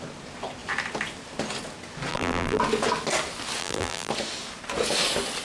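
Knocks, clicks and rustling as things are picked up, handled and set down. The loudest is a knock about two seconds in.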